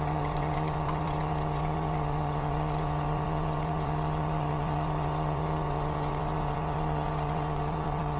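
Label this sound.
espresso machine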